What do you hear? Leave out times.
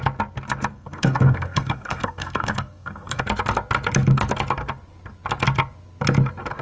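Fast typing on a mechanical keyboard with Gateron Blue clicky switches.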